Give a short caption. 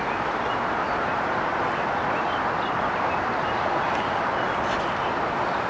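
Steady outdoor background noise, with small birds chirping briefly now and then.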